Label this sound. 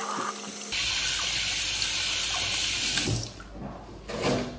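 water tap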